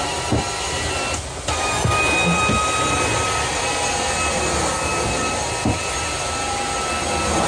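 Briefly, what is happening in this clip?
Carpet-extraction vacuum running steadily with a faint whine, suction pulling through a cleaning wand as it is drawn across carpet.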